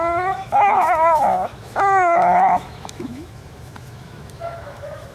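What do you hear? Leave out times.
German shepherd puppy barking in short, loud bursts.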